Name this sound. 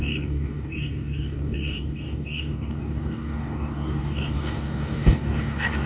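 bird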